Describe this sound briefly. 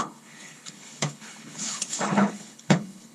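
Scattered knocks and clicks of metal parts being handled as a narrowboat's stern gland housing is worked back along the propeller shaft, over a low steady hum.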